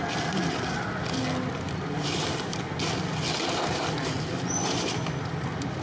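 Long-tailed macaques rustling and scuffing as they move on stone and dry leaves, in several short bursts, the loudest about three and a half seconds in. A brief high whistle sounds about five seconds in.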